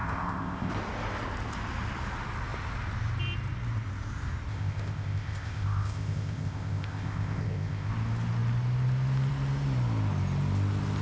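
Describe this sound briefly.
Street traffic: car engines running and passing.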